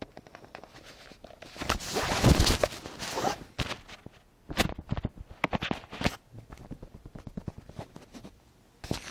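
Handling noise on a phone's microphone: rubbing and rustling with scattered clicks and knocks, loudest in a long rustle about one and a half to two and a half seconds in.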